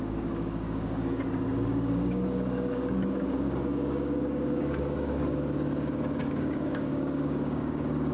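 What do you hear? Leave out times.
The Grant tank's Detroit Diesel 8V71T engine, a two-stroke V8 turbo diesel, runs steadily during a stress test.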